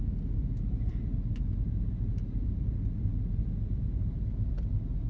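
Steady low rumble of an airliner's engines and rushing air, heard inside the passenger cabin, with a few faint clicks.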